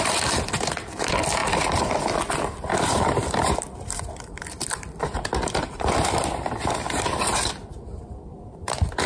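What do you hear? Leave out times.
Paper packaging of a new pump seal kit being torn open and crumpled, rustling and crinkling in irregular bursts.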